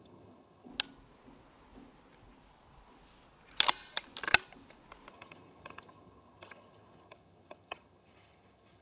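Metallic clicks and rattles of an air rifle being handled after a shot: a single sharp click, then a louder cluster of clicks about three and a half to four seconds in, followed by scattered small clicks.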